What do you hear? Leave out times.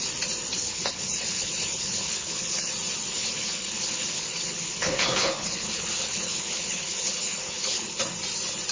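Egg rice sizzling in a steel wok as a spatula stirs and tosses it, with a steady high hiss and repeated scrapes and clinks of the spatula against the pan.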